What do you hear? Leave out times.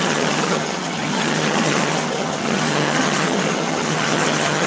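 Steady rushing of wind and lapping water, with a few faint light ticks.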